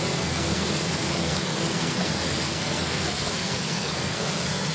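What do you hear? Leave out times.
Steady rain falling: an even, unbroken hiss.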